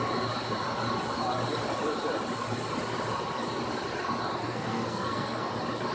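Room full of large electric water pumps, 25 horsepower each, running together: a steady mechanical hum with high, even whining tones over it.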